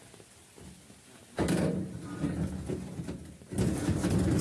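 A heavy steel machine frame scraping and rumbling across a metal truck bed as it is dragged on ropes, in two loud stretches starting about one and a half seconds in.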